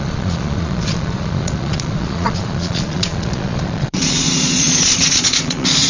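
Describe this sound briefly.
A cordless drill driving screws in several short runs.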